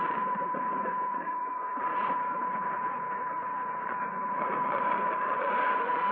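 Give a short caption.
Weak shortwave AM broadcast heard through a Sony ICF-2001D receiver on its narrow filter: hiss and static with faint, fading station audio and a steady whistle.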